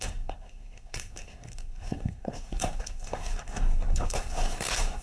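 Thin plastic shrink-wrap being torn and peeled off a cardboard booster display box. It crinkles and crackles in irregular bursts, loudest a little before the end.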